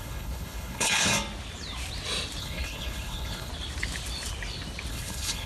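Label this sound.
spoon and pot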